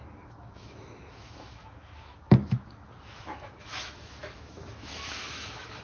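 A small shot glass set down on a hard surface: two sharp knocks in quick succession, followed by soft rustling as the phone is handled.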